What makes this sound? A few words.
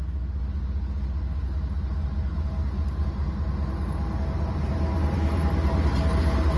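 diesel locomotive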